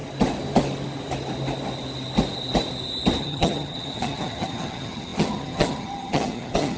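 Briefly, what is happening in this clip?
A Class 350 electric multiple unit arriving along a platform, growing louder as it approaches, with a steady electric hum.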